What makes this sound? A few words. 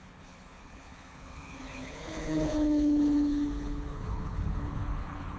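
RC airplane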